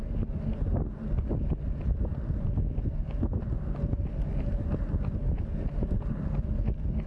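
Heavy wind buffeting on the microphone of a camera carried on a run, a continuous low rumble with short thumps here and there.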